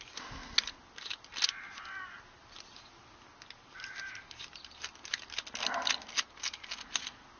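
Small screwdriver backing out the retaining screw from a chrome-plated brass padlock body: irregular light metallic clicks and scrapes, with two short squeaks about 1.5 and 3.5 seconds in and a busier run of clicks near the end.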